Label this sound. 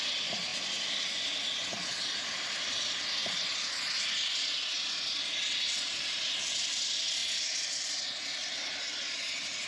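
wind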